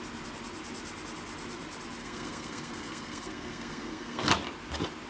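Steady background hum of a fan or air conditioner, then two sharp knocks about half a second apart near the end as hand tools are set down and picked up on the table.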